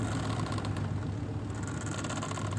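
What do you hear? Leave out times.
A boat's engine running steadily with a low drone, under wind and sea noise on a phone microphone.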